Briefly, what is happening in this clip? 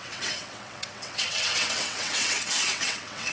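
Plastic LEGO bricks clicking and clattering as small pieces are handled and pressed together: a string of sharp clicks.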